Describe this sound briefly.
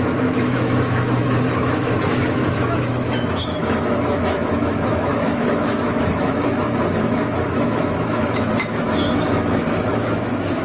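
Belt-driven metal lathe running steadily, spinning a large steel hydraulic cylinder tube in its chuck, with a few sharp metallic clicks.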